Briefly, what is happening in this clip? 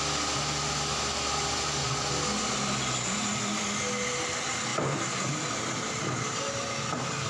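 Table saw running as wood strips are fed through it, a steady machine noise.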